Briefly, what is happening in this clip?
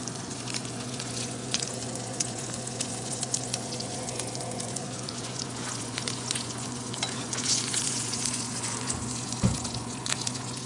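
A5 wagyu striploin searing in a cast-iron skillet, the meat and its rendered fat sizzling steadily.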